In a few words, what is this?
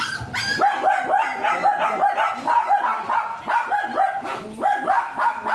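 dog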